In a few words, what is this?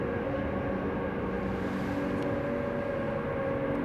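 elevator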